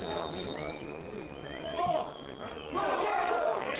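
Footballers' voices shouting across the pitch as play goes into the penalty area, loudest about two seconds in and again near the end. A short, steady referee's whistle sounds at the very start.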